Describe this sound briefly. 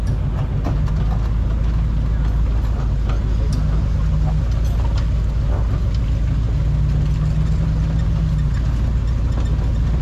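Off-road wrecker's engine running steadily as it drives slowly along a dirt trail towing a 4x4 buggy on its boom, with scattered small clicks and knocks.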